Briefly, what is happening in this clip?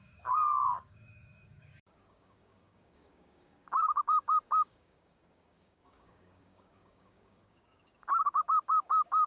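Zebra dove (perkutut) calling.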